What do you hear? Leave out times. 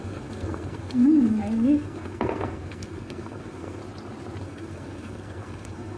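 Chicken pieces cooking in barbecue sauce in a frying pan, the sauce bubbling steadily.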